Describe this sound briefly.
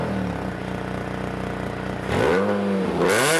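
Exhaust of a supercharged Z22SES 2.2-litre four-cylinder engine, fitted with an exhaust flap, being revved repeatedly while standing still.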